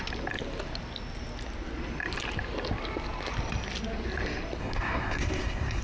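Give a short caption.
A person chewing food with the mouth closed, making irregular small wet clicks and smacks.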